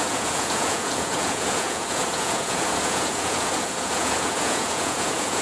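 Heavy downpour hitting the roof and windshield of a moving van, heard from inside the cabin as a loud, steady hiss mixed with the noise of tyres on the soaked road.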